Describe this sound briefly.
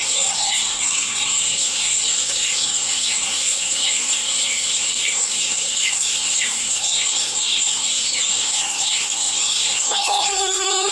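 Farmyard fowl giving scattered short calls over a steady high-pitched chirring in the background.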